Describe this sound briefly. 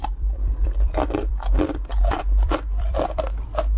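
Ice cubes crunched and chewed between the teeth in rapid, dense crackles, mixed with ice scraping and clinking as cubes are pried out of a plastic ice tray.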